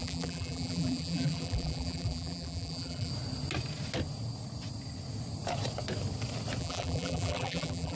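Sharp clicks and knocks of a foam takeaway box and a plate being handled as chips are tipped out: two loud ones about three and a half seconds in, then several softer ones later. Underneath runs a steady low rush, likely the gas burner heating the kettle.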